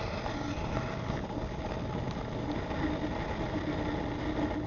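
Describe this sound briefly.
Motorcycle riding at highway speed, heard from a camera mounted on the bike: wind and road noise over a steady engine drone.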